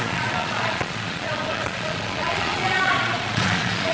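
A volleyball bouncing on a hard gym court floor, three sharp bounces about a second apart, under the voices of players and spectators.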